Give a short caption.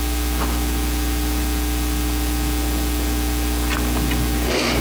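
Steady electrical hum from a sound system.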